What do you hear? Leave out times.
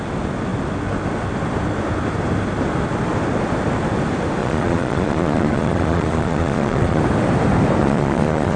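Motorcycle at highway speed.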